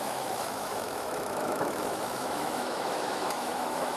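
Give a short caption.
Mahindra tractor's diesel engine labouring as it strains to pull a loaded trolley stuck in mud, its pitch rising and falling as it is revved up and eased off several times.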